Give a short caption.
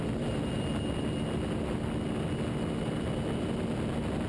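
Fiat 126-based two-cylinder engine of a Matuška F1.26 single-seater racing car, heard from the cockpit and held at high revs.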